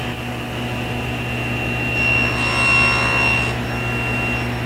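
Table saw running at full speed with a steady high whine and hum. Its blade cuts through a thin strip of molding from about two seconds in to nearly four, where the sound gets louder and rougher.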